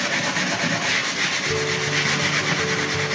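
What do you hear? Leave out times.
Steel wool rubbed back and forth along the metal blade of an old hand saw with dish soap, a continuous rasping scrub that takes off grease, grime and surface rust.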